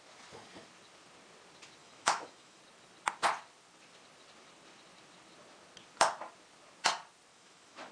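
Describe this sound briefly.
Engraving chisel tapped with a small hammer into a silver plate bedded in pitch.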